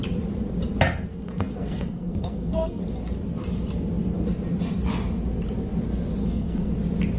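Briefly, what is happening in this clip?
Metal spoon and fork clinking and scraping against a ceramic plate in irregular clicks during eating, over a steady low hum.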